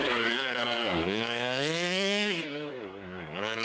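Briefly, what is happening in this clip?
Turbocharged four-cylinder World Rally Car engines (Hyundai i20 WRC and Ford Fiesta WRC) driven flat out, the engine note rising and falling over and over through quick gear changes and lifts for corners.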